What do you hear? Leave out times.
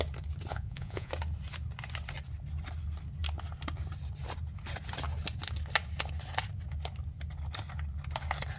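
Paper crinkling and rustling as fingers fold and crease a many-layered origami model, with frequent small sharp crackles and a few louder snaps. A steady low hum runs underneath.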